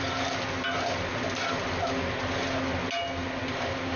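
Turmeric and chili powder sizzling steadily in hot mustard oil while a metal spatula stirs them around a metal pan. The spatula knocks or scrapes sharply against the pan three times.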